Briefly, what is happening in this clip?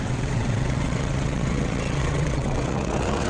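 Motorcycle engine running while being ridden, its pitch stepping up and down with the revs.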